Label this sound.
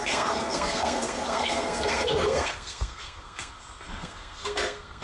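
water tap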